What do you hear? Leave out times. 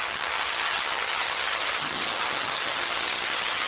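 Heavy rain pouring steadily onto grass and a flooded concrete path.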